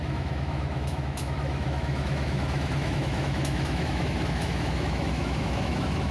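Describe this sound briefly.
GE CC203-class diesel-electric locomotive passing slowly at close range, its diesel engine running with a steady low drone.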